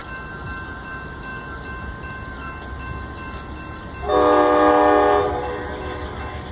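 Amtrak Superliner passenger cars rolling slowly past with a steady low rumble. About four seconds in, a train horn sounds one loud blast of about a second and a half, then fades.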